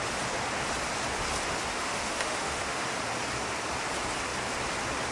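Steady rushing of a mountain stream, an even wash of noise that does not change.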